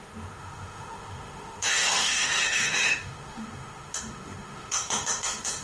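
A metal slotted spatula scrapes across the inside of an aluminium wok for about a second. A little later it knocks against the pan in a quick run of sharp metallic clinks.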